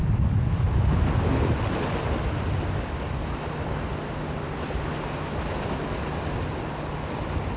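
Sea waves and surf: a steady rushing wash of water, with a faint low hum underneath.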